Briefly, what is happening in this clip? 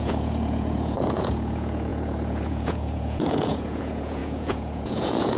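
A few scattered knocks and clatters.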